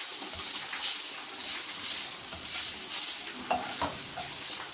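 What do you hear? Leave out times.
Shredded boiled chicken being lightly fried in a little oil in a wok: a steady frying hiss, with repeated scraping strokes as a slotted spatula stirs it around the pan.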